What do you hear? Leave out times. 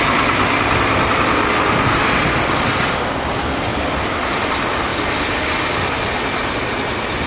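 Tractor-trailer semi trucks driving past on a snow-covered road: engines running and tyres rushing through the snow.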